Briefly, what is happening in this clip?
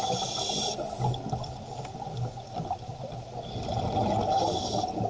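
Underwater sound of scuba breathing through a regulator.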